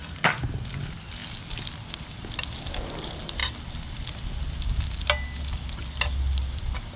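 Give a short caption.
Boiled potatoes and whole eggs sizzling in an electric skillet, with a few sharp clicks of a fork against the pan as they are turned.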